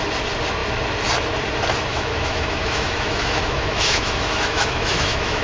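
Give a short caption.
Scattered clicks and rustles from a knife and its Kydex sheath being handled and unwrapped, over a steady background hum.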